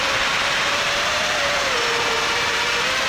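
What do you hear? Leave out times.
Small toothpick-class FPV quadcopter's brushless motors whining in flight, heard from the drone's own camera, over a steady rush of propeller and wind hiss.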